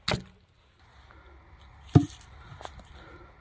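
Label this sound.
hatchet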